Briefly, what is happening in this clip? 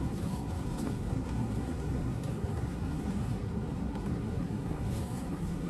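Stuffed eggplant slices shallow-frying in a little oil in a nonstick pan: steady sizzling, dotted with small pops and crackles.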